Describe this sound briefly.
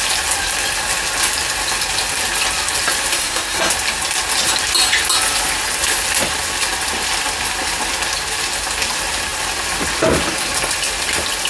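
Food frying in oil with a steady sizzle in a stainless steel saucepan, with a few sharp clinks and knocks of a utensil stirring or turning it in the pan.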